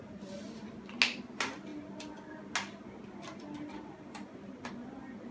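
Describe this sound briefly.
Sporadic sharp taps and clicks of writing on a board over faint room noise.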